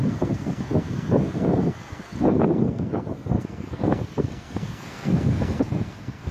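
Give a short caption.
Wind gusting irregularly across a phone microphone, with the steady rushing hiss of a river flowing around boulders underneath.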